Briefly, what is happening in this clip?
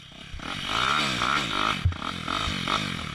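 Dirt bike being worked free: knocks and clatter first.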